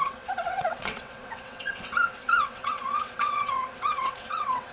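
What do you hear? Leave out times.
Italian Greyhound puppies yipping and whining in play.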